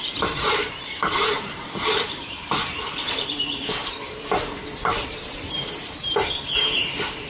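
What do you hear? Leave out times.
Kitchen knife slicing raw goose liver on a wooden cutting board: irregular taps and knocks of the blade on the board. Birds chirp faintly in the background.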